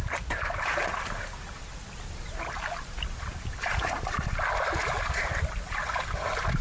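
Water splashing and sloshing around a person swimming in a river, heaviest from about three and a half to five and a half seconds in, over a steady low rumble.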